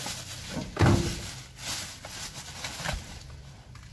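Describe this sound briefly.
Black plastic rubbish bags rustling and crinkling, with irregular knocks and thuds as rubbish is shifted around by hand.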